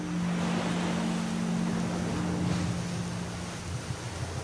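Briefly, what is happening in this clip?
Ocean waves washing in as a steady rush, with a low steady droning tone underneath.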